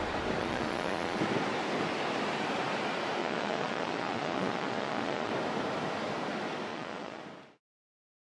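Steady rush of wind and surf on a stormy coast, fading out about seven and a half seconds in.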